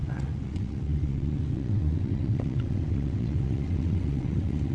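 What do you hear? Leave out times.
Steady low rumble of a jet airliner in flight, heard from inside the passenger cabin: engine and airflow noise.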